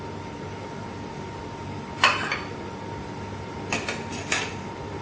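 A metal spoon clinking and scraping against a stainless steel puttu tube and a glass bowl while rice powder is spooned into the tube: a handful of short clinks, the loudest about two seconds in and a cluster about four seconds in.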